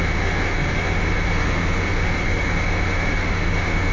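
Steady background noise of a lecture-hall recording: an even hiss with a low hum and a thin, high, steady whine, unchanged for the whole stretch.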